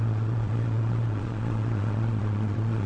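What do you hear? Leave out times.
Lada 2114's engine and road noise at highway cruising speed, heard from inside the car.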